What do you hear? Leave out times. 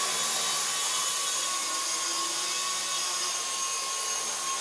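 WLtoys V912 RC helicopter's small electric main and tail motors whining steadily in flight, with the spinning rotor.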